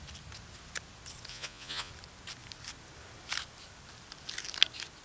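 Toy wagon with a wire pet cage rolling over cracked asphalt, giving scattered light clicks and rattles at irregular intervals, the sharpest click near the end.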